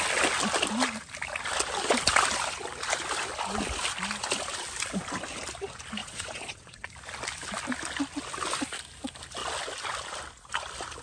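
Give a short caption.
Splashing and sloshing in shallow muddy water.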